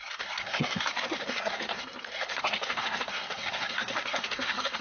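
Muddy water splashing and sloshing in rapid, continuous agitation as a hand scrubs a toy dump truck under the surface of a tub.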